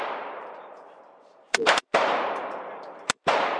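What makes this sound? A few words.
handgun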